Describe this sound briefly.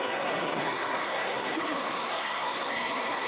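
Large John Deere tractor's diesel engine running under load with a steady high whine, pulling a planter across a field.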